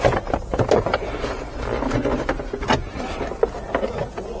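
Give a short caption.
Scattered, irregular clicks and knocks of hands handling a car's interior trim around the centre console and gear selector.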